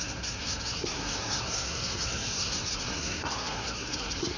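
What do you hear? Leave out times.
Thousands of common starlings leaving their roost overhead.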